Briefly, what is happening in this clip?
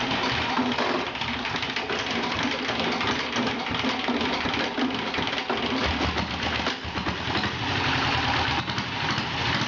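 Single-cylinder diesel engine of a diesel-converted Royal Enfield Bullet motorcycle being started.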